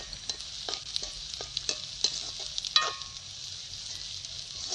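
A ladle scraping and knocking against a big metal pot as onions, garlic and curry leaves are stirred, with a faint sizzle of frying in coconut oil. The knocks come irregularly, the loudest about three seconds in.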